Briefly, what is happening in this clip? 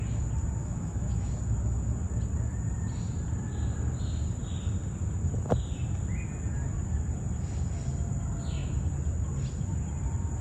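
Outdoor evening ambience: a steady high-pitched drone of insects.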